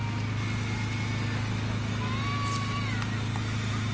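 Two-stroke engine of a backpack motorized mist sprayer running steadily at high speed, a constant loud drone.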